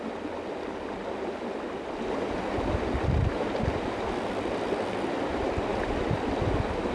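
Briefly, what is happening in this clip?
Shallow stream water flowing steadily.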